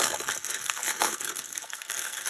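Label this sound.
plastic bag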